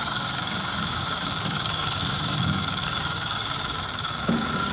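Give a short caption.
Small geared electric motors of toy model tractors whining steadily as the two tractors strain against each other in a tug-of-war.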